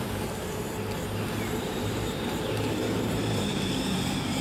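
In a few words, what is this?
engine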